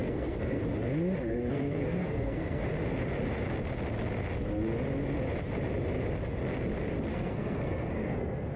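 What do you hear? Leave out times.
2001 Honda CR250's two-stroke single-cylinder engine being ridden hard, its pitch rising and falling again and again as the throttle is opened and closed.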